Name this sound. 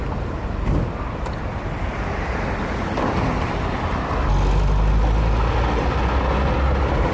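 street traffic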